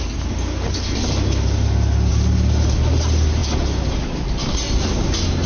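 A car's engine and road noise heard from inside the cabin while driving: a steady low drone that swells about a second in and eases a little near the end, with tyre hiss above it.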